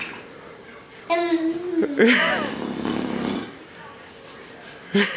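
Soft, wordless voice sounds. About a second in, a high-pitched voice holds a note and then slides down, followed by a short run of babble-like sounds with rising and falling pitch. A brief vocal sound comes near the end.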